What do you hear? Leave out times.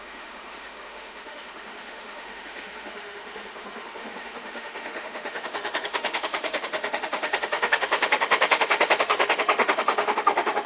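Narrow-gauge steam locomotive hauling a passenger train, chuffing with rapid, even exhaust beats.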